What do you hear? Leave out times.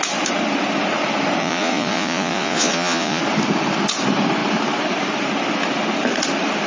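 Sharp mechanical clicks of a 1982 Philips 15AR 243 radio cassette recorder's piano-key buttons being worked: six in all, two of them close pairs, over a steady low whirring hum.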